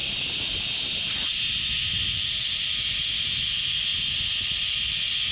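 Steady rushing noise of a zip line ride: wind buffeting the camera microphone as the trolley pulleys run along the steel cable, with a faint steady whine underneath.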